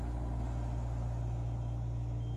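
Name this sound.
road roller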